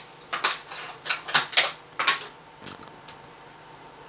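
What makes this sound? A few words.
plastic packaging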